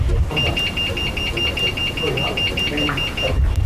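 Wall-mounted electric gate bell sounding as a rapid pulsing beep, about seven beeps a second, for about three seconds, starting just under half a second in.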